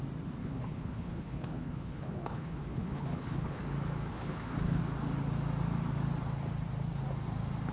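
Outdoor ambience: a steady low hum that swells a little in the middle and then eases, with a faint hiss and a few faint clicks.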